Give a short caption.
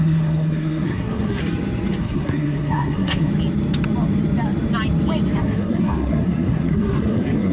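Cabin noise of a Boeing 737 taxiing: a steady low rumble from the jet engines at taxi power, heard through the fuselage.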